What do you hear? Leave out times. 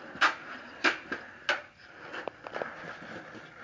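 Skateboard on rough concrete: wheels rolling under a steady hiss, with repeated tail pops and clacks of the deck as flip tricks are tried and landed.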